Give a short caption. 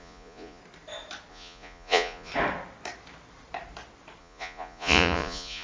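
Scattered metallic clicks and knocks of pliers and a spanner working a cable clamp on a lead-acid battery terminal.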